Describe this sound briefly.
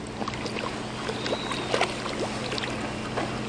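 Small birds chirping now and then over a steady low hum, with soft clicks and rustles of a fly rod and reel being handled.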